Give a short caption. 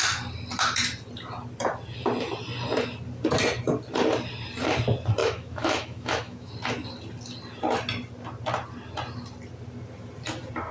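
Chewing and crunching of fried chicken-skin cracklings (chicharon).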